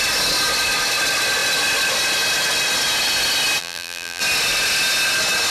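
Milwaukee Sawzall reciprocating saw with a Torch Nitrus Carbide blade sawing steadily through a painted steel guardrail post: a continuous rasping cut, with the metal ringing in several steady high tones.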